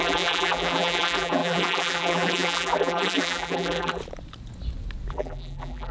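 A person in waders sloshing through shallow water, a splash with each step, about two steps a second. The wading stops about four seconds in, leaving a quieter low rumble with a few small clicks.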